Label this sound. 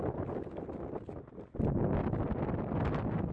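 wind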